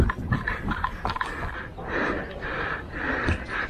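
A cricket batsman breathing hard after running two between the wickets, the breaths picked up close by a helmet-mounted camera mic, with a few soft footfall thuds.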